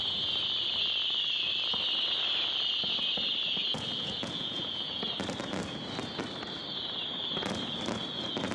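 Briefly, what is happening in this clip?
Fireworks display over the sea.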